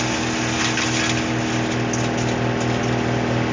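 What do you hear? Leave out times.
Woodmaxx MX-8800 wood chipper, driven by a John Deere 2032R's 32 hp diesel, running steadily with an even machine hum.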